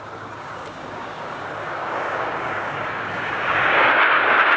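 A formation of Aermacchi MB-339 jet trainers, each powered by a Rolls-Royce Viper turbojet, making a low pass. The jet noise rises steadily as they approach and is loudest from about four seconds in.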